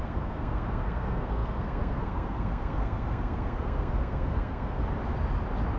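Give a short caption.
Steady city street ambience: an unbroken rumble, heaviest in the low end, with no single event standing out.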